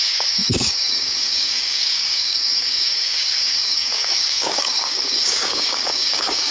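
Steady high-pitched chorus of night insects such as crickets, with a few faint clicks and taps about a second in and again around five seconds.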